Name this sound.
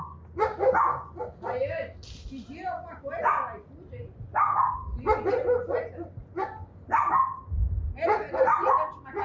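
dog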